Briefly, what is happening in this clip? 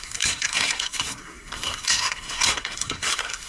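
Handling noise from a plastic two-gang cut-in electrical box and its wires: irregular clicks, taps and rustles as the wires are fed into the box and the box is worked into the hole in the drywall.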